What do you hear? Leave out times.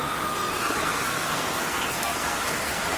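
Steady heavy rain with a police siren wailing.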